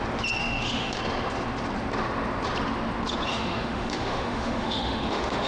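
Tennis rally on an indoor hard court: sharp knocks of racket strikes and ball bounces, the loudest about a second in, with short high squeaks of shoes on the court surface, over a steady low hum.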